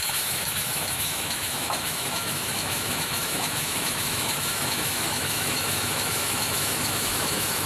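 Mosun MS-C600M double-turntable paper cup machine running steadily: a continuous mechanical clatter with faint clicking through it and one sharper click about one and a half seconds in.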